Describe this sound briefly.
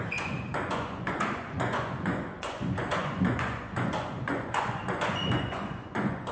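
Table tennis ball in a fast, continuous rally.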